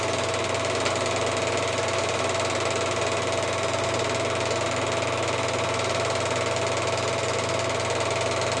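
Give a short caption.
Small film projector running steadily: an even mechanical whir with a constant hum and a steady high tone that never changes.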